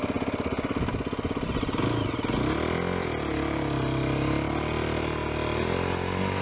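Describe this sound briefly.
Aprilia RX125's single-cylinder 125 cc engine heard from onboard as the bike pulls away and accelerates through the gears, its pitch climbing and dropping back at each change.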